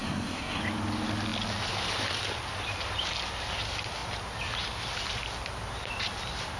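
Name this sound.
footsteps in brush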